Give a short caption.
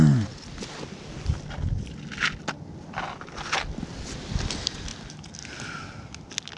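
Crinkling of a clear plastic bait packet and rustling of thick gloves as hands open and handle it: irregular crackles and clicks throughout.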